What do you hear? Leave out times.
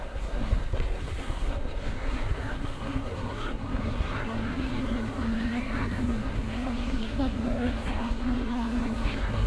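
Busy street and outdoor-market ambience.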